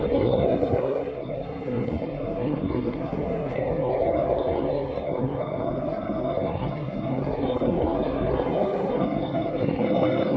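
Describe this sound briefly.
AgustaWestland AW101 helicopter hovering with a load slung below on a wire: a steady rotor and turbine drone that swells and eases slightly, with a thin high whine held over it.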